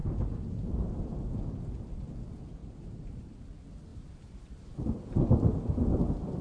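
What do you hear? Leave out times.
Thunderstorm.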